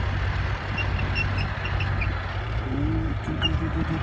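Small crawler bulldozer's diesel engine running steadily under load as it pushes a mound of dirt. Short high chirps sound over it, and from about three seconds in a rising, then pulsing, tone joins the engine.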